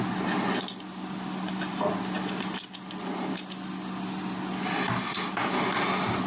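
Plastic opening tool scraping and clicking against the stainless steel case of an Apple Watch while scraping off old adhesive: a scattering of sharp little ticks and taps with light scrapes between them, the loudest a little past the middle.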